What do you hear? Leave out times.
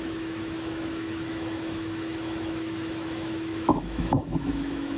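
Shop vacuum running steadily with a hum and hiss, pulling dust through a hose-connected long sanding board as it is pushed in strokes over primed sheet metal, the sandpaper rasping.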